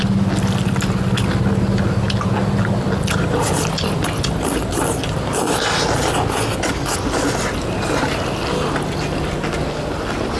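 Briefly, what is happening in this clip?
Eating at a table: chewing, and chopsticks and spoons clicking and scraping against plates of stir-fried beef rice noodles, with a few sharper clinks. A steady low hum runs underneath.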